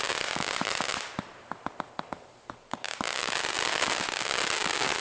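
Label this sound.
firework cake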